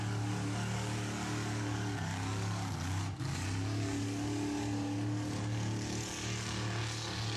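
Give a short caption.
Engine of a mud-racing pickup truck running at full throttle, its pitch rising and falling as the truck revs through the mud pit.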